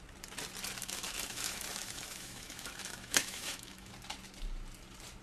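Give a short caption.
Packaging rustling and crinkling as a diamond-painting kit is unpacked by hand.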